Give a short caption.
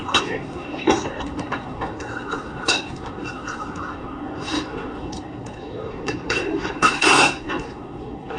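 Metal forks and spoons clinking and scraping on dinner plates during a meal, in scattered light clicks.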